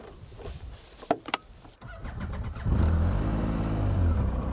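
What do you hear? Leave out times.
Off-road side-by-side's engine: a few knocks and clatter.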